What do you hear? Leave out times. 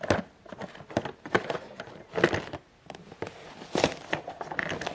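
Plastic film across a tissue box's opening crinkling as a toddler's hand digs toys out through it, with irregular light knocks of toys against the cardboard box.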